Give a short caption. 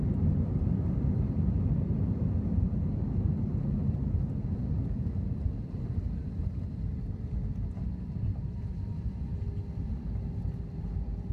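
Cabin sound of an Airbus A319 landing.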